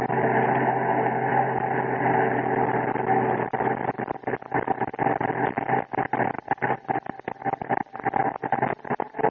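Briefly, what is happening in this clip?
A four-wheel-drive vehicle's engine running as it comes up a rough dirt track, growing louder as it nears.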